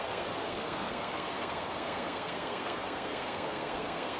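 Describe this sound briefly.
Steady rushing of a shallow river running over stones.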